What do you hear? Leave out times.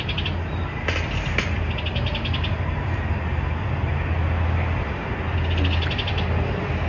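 An animal chirping.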